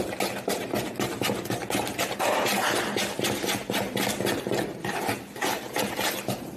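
Wooden spoon beating a cake mixture of eggs, sugar and margarine in a plastic mixing bowl, the spoon knocking against the bowl several times a second; the knocking thins out near the end.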